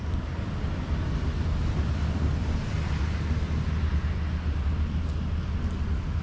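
Steady hiss of heavy rain mixed with the low rumble of traffic on a wet road.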